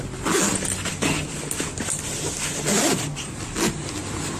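Zipper on a quilted winter jacket being pulled back and forth in several short rasping strokes, worked by hand to check a repair.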